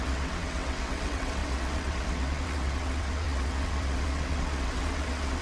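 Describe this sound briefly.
The trawler's twin diesel engines running steadily under way, a strong low drone with the rush of the wake behind it. The engines are being run under load to test the starboard turbocharger after a clogged air intake and loose clamps were fixed.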